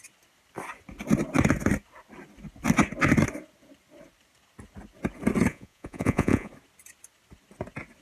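A taped cardboard shipping box being opened: packing tape pulled and torn from the top seam, with the cardboard handled, in about four loud bursts separated by short quiet spells.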